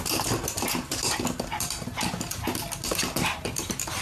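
Toy poodles' claws clicking on a wooden floor as they move about, a string of quick, irregular clicks.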